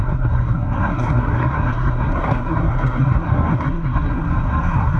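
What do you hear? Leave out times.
VW Polo Super 1600 rallycross car's engine heard from inside the cabin, racing hard. Its pitch rises and falls again and again with throttle and gear changes.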